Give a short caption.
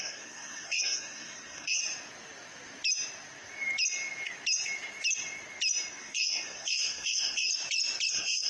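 Masked lovebird (blue mutation) calling.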